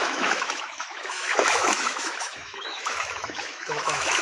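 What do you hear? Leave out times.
Water splashing and sloshing in irregular surges as someone wades through a shallow stream and works a scoop net, over the stream's running water.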